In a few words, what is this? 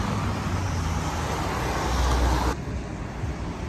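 car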